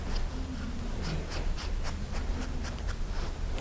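Damp sponge rubbed over a carved leather-hard clay pot: faint, soft scratchy rubbing with small irregular ticks.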